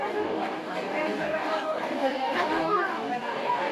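Several people talking at once: overlapping chatter of a small gathering in a room.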